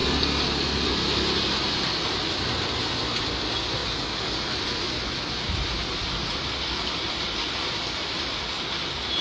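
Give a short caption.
Steady hiss of rainfall.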